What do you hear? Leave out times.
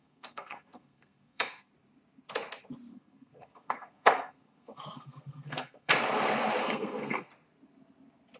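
Epson WorkForce WF-3540 inkjet printer running its initial ink-charging cycle: a string of irregular mechanical clicks and clacks.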